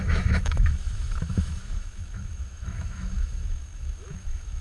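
Wind buffeting an action camera's microphone as an uneven low rumble, with scattered clicks and rustles of harness straps and buckles being handled.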